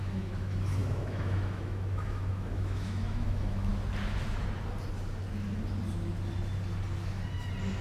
Euphrasian Basilica, Poreč, Croatia - basilica
inside sonic ambiance, red written words ”silencio!” define visitors view